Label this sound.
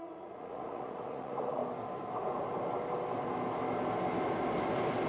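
freight train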